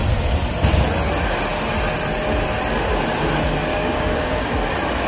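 Deerma DX118C corded stick vacuum cleaner running steadily while being pushed over a tiled floor to pick up dust: a loud motor rush with a high whine that rises in pitch a little over half a second in.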